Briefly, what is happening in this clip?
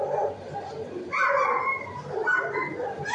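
Several dogs barking and yipping in a shelter kennel block, a dense, unbroken jumble of calls over a steady low hum.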